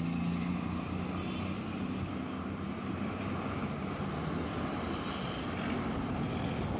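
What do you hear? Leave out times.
Heavy diesel trucks with Jake brakes (engine brakes) on, the loud engine note falling in pitch as each truck slows.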